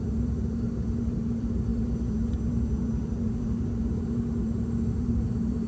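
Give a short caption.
Steady cabin drone of a Boeing 717 with its rear-mounted Rolls-Royce BR715 jet engines, a low rushing noise with a constant hum running through it.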